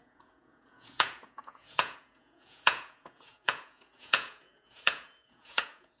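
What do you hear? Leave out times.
Kitchen knife slicing a zucchini into rounds on a plastic cutting board.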